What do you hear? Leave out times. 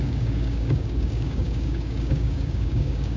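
Steady low rumble of a vehicle moving along a road, with wind buffeting the microphone throughout.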